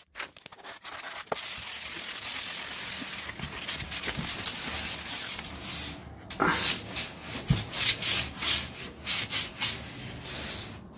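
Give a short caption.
Repeated back-and-forth rubbing strokes on wood, broken by short pauses.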